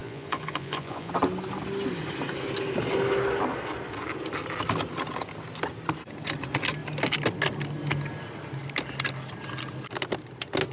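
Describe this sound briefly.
Scattered clicks, clinks and knocks of a screwdriver and plastic trim as a Toyota Camry's centre console and dash pieces are unscrewed and pried loose.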